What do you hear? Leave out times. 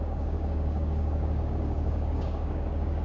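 Engine of a yakatabune sightseeing houseboat running steadily under way: a constant low drone.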